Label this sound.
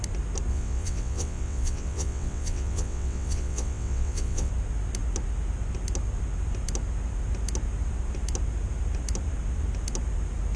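relay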